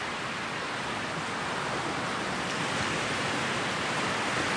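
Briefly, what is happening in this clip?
Motorboat underway through choppy water.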